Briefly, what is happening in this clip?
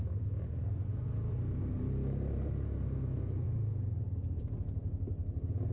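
Polaris side-by-side UTV's engine running steadily under way on a dirt trail, heard from the driver's seat: a continuous low rumble.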